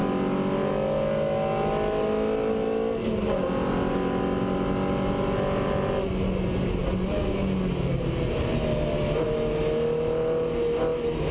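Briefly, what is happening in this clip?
Lotus race car engine at full race pace, heard from inside the cockpit. The note climbs steadily under acceleration and steps down at each gear change.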